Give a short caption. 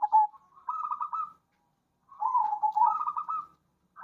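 Zebra doves (perkutut) cooing.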